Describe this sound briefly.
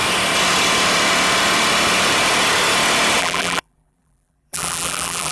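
Pneumatic air hammer running flat out through an injector removal adapter, shocking a seized diesel injector held in a vice to try to knock it loose. It goes in two bursts that start and stop abruptly.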